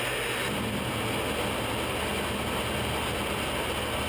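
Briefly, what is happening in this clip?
Folland Gnat's single Bristol Siddeley Orpheus turbojet and rushing airflow, heard from inside the cockpit in flight as a loud, steady noise.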